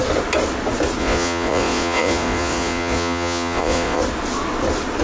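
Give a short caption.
Spatula stirring coriander seeds in a coated metal pan, scraping and knocking against it in irregular clicks, a few ringing briefly; the seeds are being roasted in ghee on a low flame.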